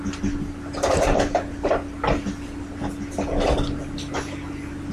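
Handling noise close to the microphone: a run of irregular knocks, bumps and rustles, busiest from about one to two and a half seconds in, as someone moves about right in front of the webcam and sits down. A steady low electrical hum runs underneath.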